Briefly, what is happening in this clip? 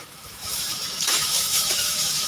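Sickle chopping through elephant grass stalks: about five sharp cuts at irregular intervals.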